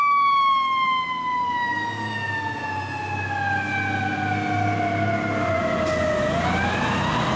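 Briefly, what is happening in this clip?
A 2006 E-One Typhoon fire engine runs with a steady low rumble as it pulls out.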